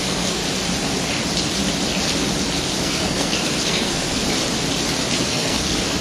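Rain falling steadily, an even hiss with no break.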